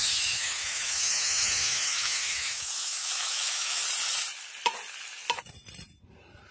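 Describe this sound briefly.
Two seasoned steaks searing in a hot cast-iron skillet.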